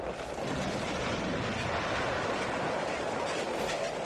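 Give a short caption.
Film battle soundtrack of a massed cavalry charge: many horses galloping in a dense, rolling clatter, with men shouting.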